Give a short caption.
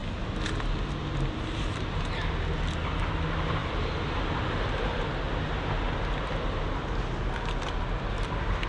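Steady street traffic noise, with scattered clicks and knocks from a plastic meal tray and its packaging being handled. Late on there is one brief high beep.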